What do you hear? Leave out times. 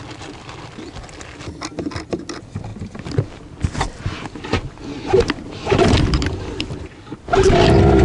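Scattered light clicks and knocks.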